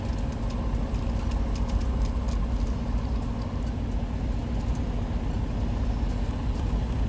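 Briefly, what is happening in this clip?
Semi truck's diesel engine running at low speed, a steady low rumble heard from inside the cab.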